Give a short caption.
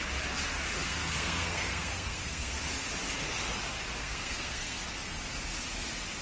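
Heavy rain falling steadily, an even hiss.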